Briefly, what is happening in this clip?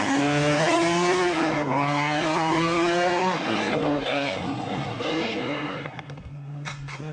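Historic rally car engine, mostly a Porsche 911's air-cooled flat-six, revved hard through a bend: the pitch climbs and drops again and again with each gear change and lift as the car passes.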